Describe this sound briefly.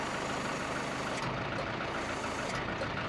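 1985 Mazda T3500 truck's engine idling in neutral, heard from close by, with a steady rapid pulse in its note.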